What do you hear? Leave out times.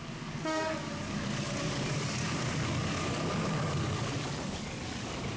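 Diesel train passing close by.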